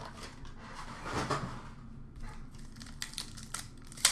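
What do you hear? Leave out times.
Hockey card pack wrappers being torn open and crinkled by hand, in irregular crackling bursts, with cards slid and shuffled between them.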